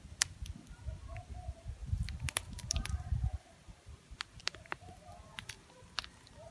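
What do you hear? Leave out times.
Footsteps in sandals on stony, gravelly ground, with scattered sharp clicks of pebbles.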